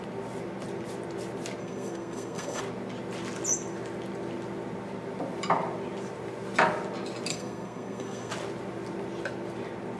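Palm chisel shaving white cedar in faint, short scraping cuts, with a few sharp metallic clinks as steel carving tools are knocked and handled among the others on the tool table, the loudest about six and a half seconds in. A steady low hum runs underneath.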